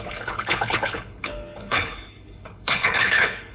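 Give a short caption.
A wire balloon whisk beating a thin liquid mixture in a stainless steel bowl by hand.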